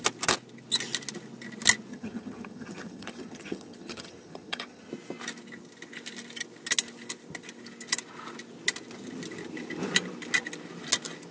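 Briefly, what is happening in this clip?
Scattered light metallic clinks and taps of hand tools against the compressor's pressure switch and its valve fitting as the switch is worked loose.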